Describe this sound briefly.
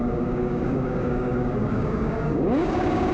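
Kawasaki Z900 inline-four engine pulling steadily inside a road tunnel, its pitch slowly climbing.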